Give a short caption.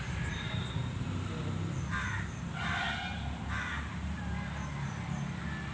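Crow cawing.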